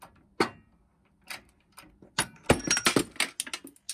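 Steel pinion gear being pressed off a 755-size drill motor's shaft with a drift punch in a bearing separator under a shop press. There are two sharp metallic clicks, then a run of metal clinks and clatter lasting about two seconds as the freed gear, motor and separator parts knock together.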